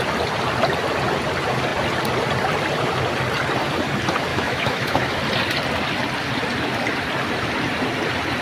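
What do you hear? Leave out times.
Shallow stream flowing over stones, a steady rushing.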